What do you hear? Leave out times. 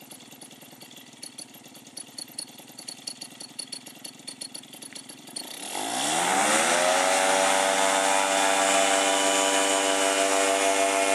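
Powered paraglider trike's two-stroke engine idling with an uneven pulsing beat.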